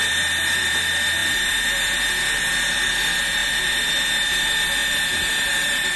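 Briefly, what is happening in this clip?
Homemade steam turbine running on a steady jet of steam: a loud, even hiss with a steady high whine, driving a belt-coupled DC motor used as a generator.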